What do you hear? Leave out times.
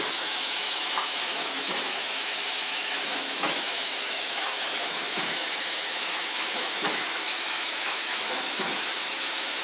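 Two linked MC-8 tower paper collators running, with a steady machine hiss.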